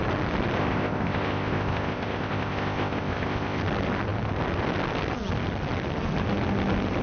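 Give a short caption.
DJI Phantom 2 quadcopter's motors and propellers heard from on board: a steady whirring hum with rushing wind noise from the prop wash.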